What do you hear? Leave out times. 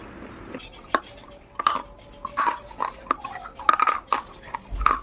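Close-up crunching as a person bites and chews pieces of baked clay: dense runs of sharp, crisp cracks with short pauses between bites.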